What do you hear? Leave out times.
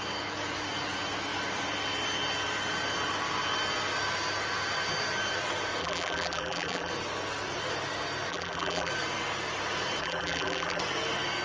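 Robot vacuum cleaner running.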